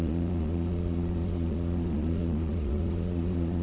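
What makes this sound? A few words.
motorcycle engine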